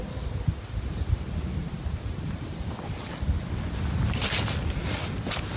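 Insects trilling steadily on one high tone, with two or three short clicks near the end.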